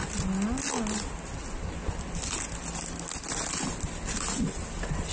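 Clear plastic shrink-wrap being cut and peeled off a phone box: a run of short crinkles and tearing rustles.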